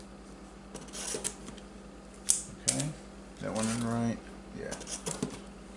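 Plastic-bagged comic books rustling and tapping as they are handled and set down, with two sharp clicks about two and two and a half seconds in. A short hummed vocal sound comes around the middle.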